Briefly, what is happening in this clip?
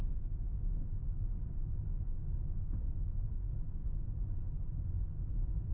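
Car driving along a rough road, heard from inside the cabin: a steady low rumble of tyre, road and engine noise.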